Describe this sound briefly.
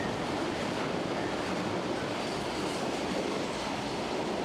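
Freight train of covered steel-coil wagons rolling past with a steady clickety-clack of wheels over rail joints.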